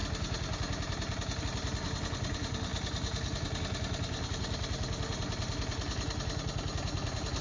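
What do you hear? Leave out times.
Small engine of a wooden river boat running steadily at an even pace, pushing the boat along.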